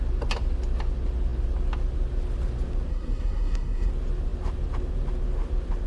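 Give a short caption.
A steady low rumble with a faint steady hum, from an unseen source.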